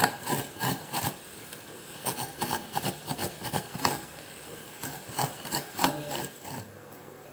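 Fresh coconut being grated by hand, the halved nut scraped against a serrated metal coconut scraper blade in a quick run of rough rasping strokes. A little before the end the scraping stops and a quiet steady hum is left.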